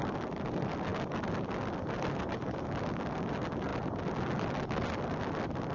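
Wind buffeting the microphone: a steady, even rushing rumble with no clear engine tone.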